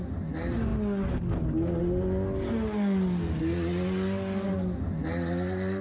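Ford Festiva's small four-cylinder engine revved hard, its pitch climbing and dropping again and again as the car is driven.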